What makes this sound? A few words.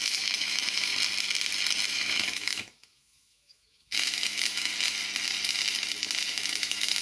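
welder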